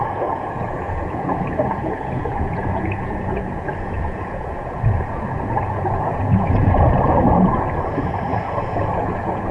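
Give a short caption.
Muffled underwater rush with gurgling bubble bursts from scuba divers' breathing.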